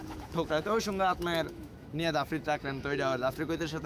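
Domestic pigeons cooing in their loft cages, heard beneath a man talking.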